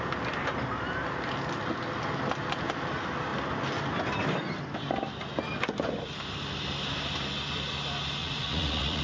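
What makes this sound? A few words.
hammer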